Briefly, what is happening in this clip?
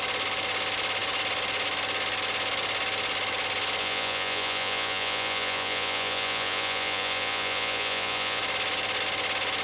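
A small machine running steadily with a constant hum, unchanging throughout.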